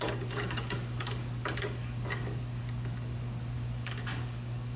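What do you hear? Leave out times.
Small irregular clicks and ticks of a precision screwdriver turning the clamp screw of a VFD's screw-terminal block, tightening a signal wire into the RS− terminal, over a steady low hum.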